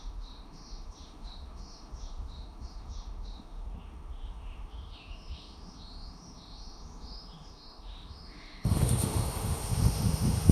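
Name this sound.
bird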